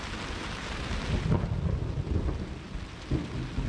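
Thunder rumbling overhead, swelling about one and a half seconds in, over light rain.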